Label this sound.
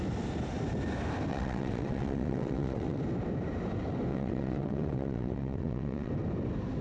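aircraft engine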